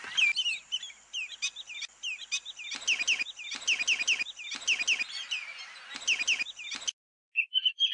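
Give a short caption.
Common redshank calling.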